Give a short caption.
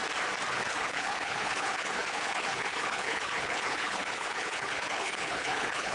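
Large stadium crowd applauding steadily, a dense even clatter of many hands.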